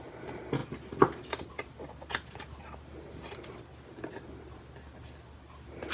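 Small scissors snipping designer-paper strips: a few faint, scattered snips, otherwise near silence.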